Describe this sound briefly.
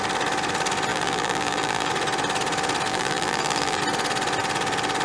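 Steady mechanical whirring hum, unchanging in level and pitch, with a constant high tone over an even hiss.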